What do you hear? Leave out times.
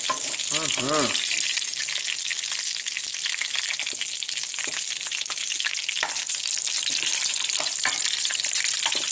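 Anaheim peppers frying in olive oil with garlic in a pan, giving a steady sizzle. Occasional sharp clicks come from a metal spoon against the pan.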